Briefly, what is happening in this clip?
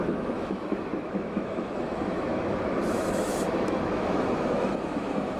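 Alstom Citadis light-rail tram passing close by on street-embedded rails: a steady rolling rumble of wheels and running gear that swells as it draws near.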